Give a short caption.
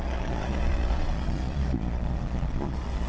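Pickup truck's engine running hard under load as it climbs a steep dirt slope, a steady low rumble.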